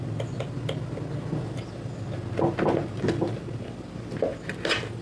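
Scattered light clicks and knocks of a white plastic blender base being handled while a motor wire is connected to its switch, with a few louder knocks from about the middle on.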